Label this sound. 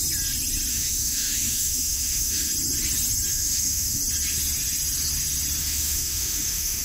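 cat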